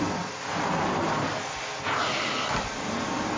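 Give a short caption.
Carpet steam-cleaning (hot water extraction) wand hissing with suction as it is worked back and forth across carpet.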